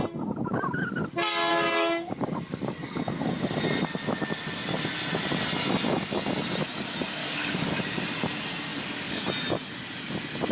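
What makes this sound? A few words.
freight train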